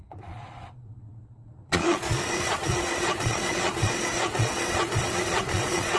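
Starter motor cranking a Rover K-series four-cylinder petrol engine with its spark plugs out for a compression test, so it turns over without firing. The cranking cuts in suddenly about two seconds in and carries on steadily with a rhythmic pulse about twice a second.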